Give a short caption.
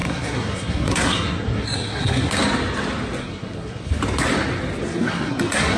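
Squash rally on a glass court.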